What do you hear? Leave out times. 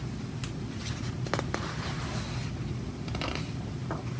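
Pages of a large picture book being handled and turned: soft paper rustles and a few light taps over a low steady room hum.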